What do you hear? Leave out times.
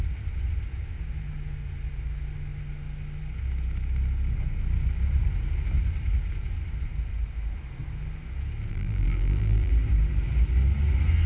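Car driving on a town road, heard from a camera on its front bumper: a deep road and engine rumble with wind buffeting the microphone.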